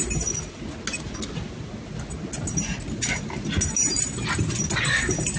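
A small dog whimpering in short bursts while play-wrestling with a cat, with scuffling and small clicks on the rug.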